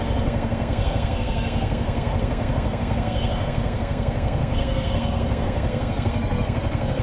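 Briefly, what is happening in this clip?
Motorcycle riding along a road: the engine holds a steady hum under a dense, even rush of wind on the microphone.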